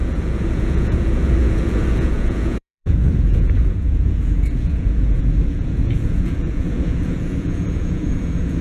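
Steady low rumble inside a running city bus, then after an abrupt cut about two and a half seconds in, the steady low rumble inside a running Market-Frankford Line subway train car.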